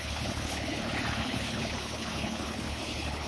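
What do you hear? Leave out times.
Al-Ghazi tractor's diesel engine running steadily under load as it drives a front-mounted reaper binder cutting standing wheat.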